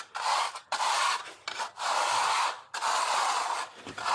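A hand-held abrasive block rubbed back and forth over a concrete floor, about five long strokes. It is grinding down the surface's imperfections to level it so the waterproofing mesh will stick to it.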